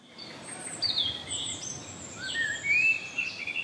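Birds calling and singing over a steady outdoor background noise, beginning about a third of a second in, with many short whistled notes that slide up and down in pitch.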